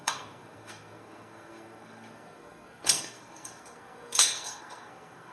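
Metal tools knocking and clanking against a dump truck's wheel hub and brake parts. There are four sharp knocks, and the last two are the loudest, each with a short ringing tail.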